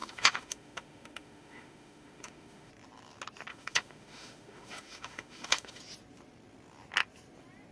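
A screwdriver working the small screws of a hover shoe's connecting-rod mounting plate: a scattering of faint clicks and scrapes of metal on screw heads and plastic, the sharpest under half a second in and near the end.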